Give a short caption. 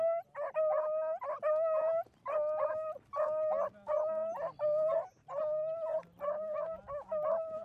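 Beagle hound baying on a trail.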